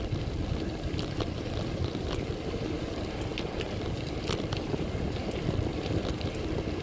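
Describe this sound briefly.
Road bike on the move: a steady low rush of wind and tyre noise, with a few sharp clicks.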